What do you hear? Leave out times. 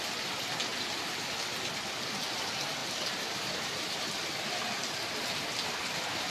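Heavy rain pouring down steadily, a dense even hiss.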